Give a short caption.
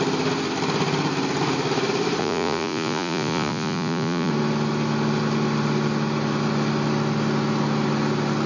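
Large trailer-mounted wood chipper running hard with a steady engine note.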